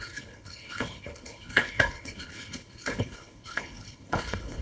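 Wooden spoon stirring sugar and water in a stainless steel saucepan, with irregular light knocks and scrapes of the spoon against the pan.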